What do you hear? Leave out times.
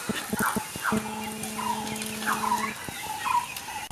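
Chickens clucking.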